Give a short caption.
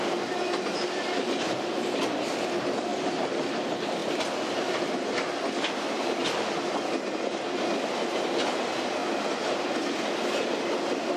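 Freight cars of a long train rolling past on the rails: a steady wheel-on-rail rumble with regular wheel clicks over the rail joints.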